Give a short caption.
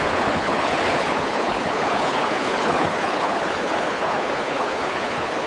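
Sea waves washing onto a sandy beach.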